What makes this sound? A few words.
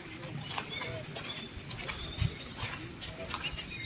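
cricket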